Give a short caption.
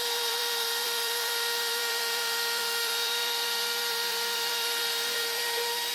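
A 1 hp Bosch trim router, the spindle of a small hobby CNC router, runs with a steady high whine while its 1/4" carbide tapered ball-nose bit cuts a relief into hard cherry on the machine's lowest feed speed.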